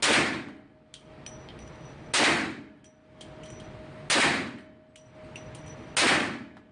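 Four pistol shots about two seconds apart, each sharp report ringing out in the echo of an indoor shooting range.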